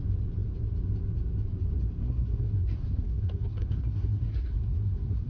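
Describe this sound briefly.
Steady low rumble of a car on the move, heard inside the cabin, with a small dog panting in the footwell.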